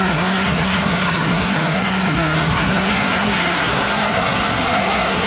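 Portable band sawmill running: a steady low machine hum, with a thin high whine that slowly drops in pitch in the second half.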